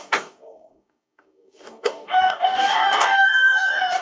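A rooster crowing: one long call of about two seconds on a steady pitch, starting about two seconds in. Two short clicks come just at the start.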